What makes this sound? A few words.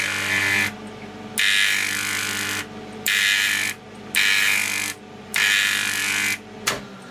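electric arc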